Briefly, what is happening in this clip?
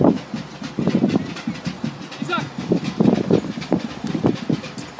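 Players and coaches shouting and calling out across a football pitch in short, irregular bursts.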